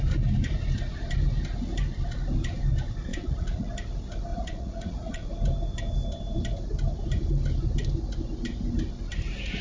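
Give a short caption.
Steady low road and engine rumble of a car cruising on a freeway, heard inside the cabin.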